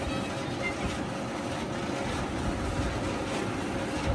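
Water gushing out from under a sandbag bund and churning in the pool below, a steady rushing noise.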